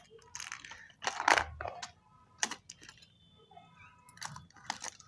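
Clicks and rattles of a clear plastic compartment box being opened and handled, with small crochet hooks being picked out of it; the clicks are irregular and scattered, with a few faint ringing tones in the middle.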